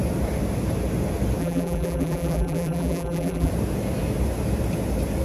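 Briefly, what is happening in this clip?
Steady low roar of a jet airliner in flight, engines and rushing air, heard inside the passenger cabin.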